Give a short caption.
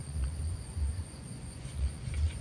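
Insects chirring steadily in two continuous high tones, over a low, uneven rumble.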